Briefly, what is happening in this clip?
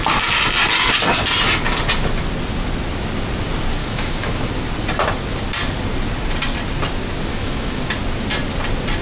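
Hands handling craft materials on a tabletop.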